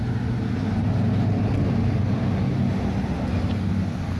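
Pickup truck's engine idling steadily with a low, even hum, and one sharp knock a little under two seconds in.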